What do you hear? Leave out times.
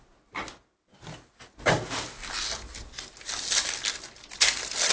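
Foil-wrapped trading card packs crinkling as they are pulled out of a cardboard hobby box, and a foil pack torn open, with a few dull knocks of the box being handled.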